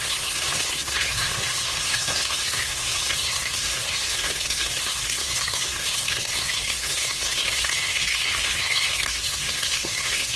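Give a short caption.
Lemongrass stalks and turmeric leaf sizzling in hot oil in a pot, a steady dense crackle as they are stir-fried and stirred with a spatula.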